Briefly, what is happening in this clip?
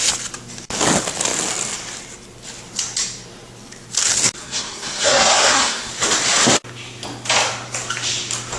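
Plant leaves rustling and brushing right against the microphone as a hand pushes through them, in a series of crinkly swishes, several of which break off abruptly.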